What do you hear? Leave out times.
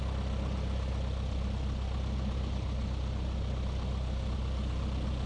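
1978 Cessna 172 Skyhawk's four-cylinder piston engine and propeller running steadily at low power on the ground, a deep even drone.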